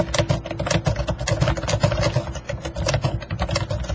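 Fast typing on a computer keyboard: a quick, unbroken run of keystroke clicks.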